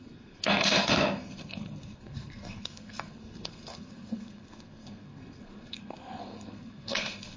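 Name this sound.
hand tool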